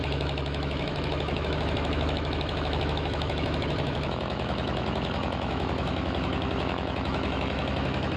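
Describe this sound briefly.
Percival Prentice's six-cylinder de Havilland Gipsy Queen piston engine idling with its propeller turning.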